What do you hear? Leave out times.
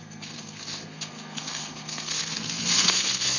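Boxer dogs licking and smacking their lips with wet clicks over the steady hum of a car idling.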